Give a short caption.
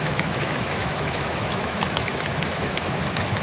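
Light drizzle falling: a steady hiss dotted with many small, scattered drop ticks.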